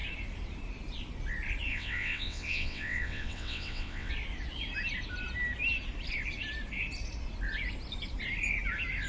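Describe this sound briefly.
Many small birds chirping and singing at once in a dense, continuous chorus of short, quick, overlapping notes.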